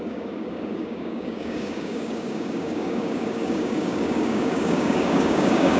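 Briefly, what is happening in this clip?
Electric Railjet passenger train running past.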